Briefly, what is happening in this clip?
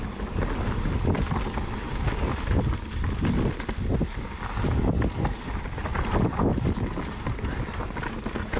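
Mountain bike descending a dirt singletrack: wind buffeting the camera microphone over a steady rumble of tyres on dirt, with frequent knocks and rattles as the bike runs over roots and rocks.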